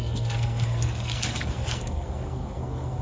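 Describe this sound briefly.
Hand pruning of a sweet lemon bush: scattered faint clicks of shears snipping twigs.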